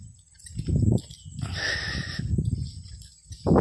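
A man's wordless vocal sounds: a breathy hiss in the middle and a short voiced sound, like a brief laugh, near the end, with low rumbling bumps on the phone microphone.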